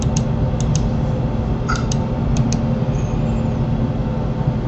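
Computer mouse clicking faintly: about five pairs of quick clicks over a low steady hum.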